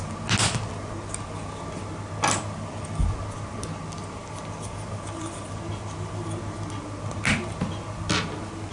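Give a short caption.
Hard plastic K'nex connectors and rods clicking and snapping together as they are assembled by hand.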